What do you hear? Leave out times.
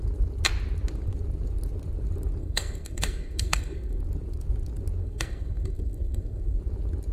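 Campfire burning.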